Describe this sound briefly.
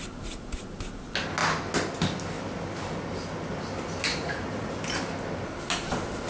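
A wire whisk beating an egg in a glass mixing bowl.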